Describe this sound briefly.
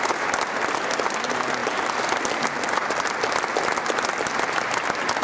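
Audience applause in a gymnasium: many people clapping steadily, welcoming a newly introduced speaker to the podium.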